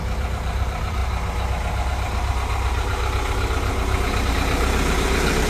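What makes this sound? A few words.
locomotive engine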